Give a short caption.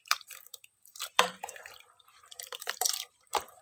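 White plastic ladle stirring and scooping thick mung bean porridge in a rice cooker's inner pot: soft wet squishes and drips, with a few sharp clicks of the ladle against the pot.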